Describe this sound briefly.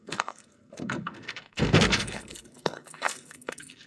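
Clicks and knocks of a latch as a Ford F-150's Leer topper window and tailgate are opened.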